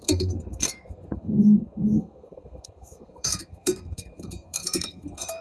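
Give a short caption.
Spokes and a spoke wrench on an e-bike hub-motor wheel clicking and clinking irregularly as the spokes are tightened to true the rim.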